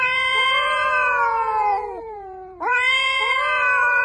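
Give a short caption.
Ginger tabby cats yowling in a face-off.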